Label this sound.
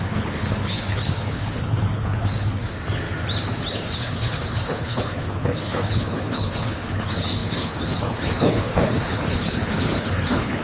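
birds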